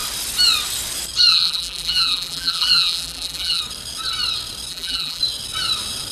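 A bird calling repeatedly: about a dozen short, clear, downward-sliding notes at about two a second, stopping shortly before the end.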